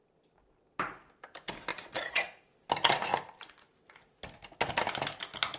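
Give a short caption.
Hand-cranked shaved-ice machine grinding ice cubes: a long, steady crunchy rasping after a few knocks and clatters as it is loaded.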